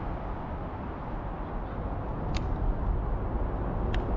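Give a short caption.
Steady low rumble of road traffic on the bridge overhead.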